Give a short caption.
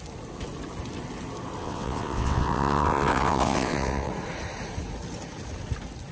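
Wind buffeting the microphone in gusts.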